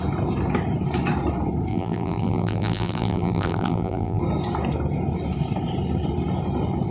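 A pot of pasta at a rolling boil, the water bubbling with a steady low rumble, with a few faint clicks as a spoon stirs the macaroni.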